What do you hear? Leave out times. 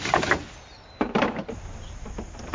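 Camping gear being loaded and shifted in a pickup truck bed: scattered knocks and clunks.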